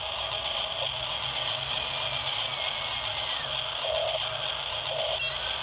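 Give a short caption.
Small electric gear motors of an RC Volvo excavator and an RC bulldozer whirring steadily as they push and dig gravelly sand.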